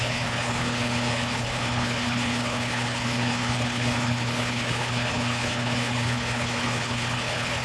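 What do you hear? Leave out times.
Steady low mechanical hum with a constant hiss, unchanging throughout; no distinct clicks or scraping from the hand tap stand out.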